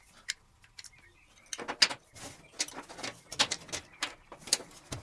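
Small metal fittings being handled on a workbench: a string of light, irregular clicks and knocks, starting about one and a half seconds in.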